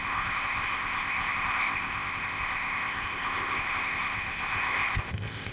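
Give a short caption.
Wind rushing over the camera's microphone during a tandem parachute descent under an open canopy.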